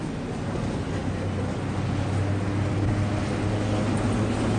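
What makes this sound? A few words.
traffic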